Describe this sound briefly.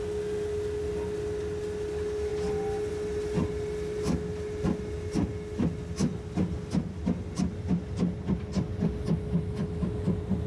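Narrow-gauge steam locomotive pulling away with its train.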